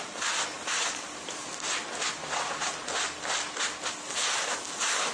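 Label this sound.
cloth wiping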